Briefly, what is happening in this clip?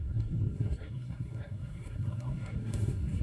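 Players shouting and calling to each other during five-a-side football over a steady low rumble.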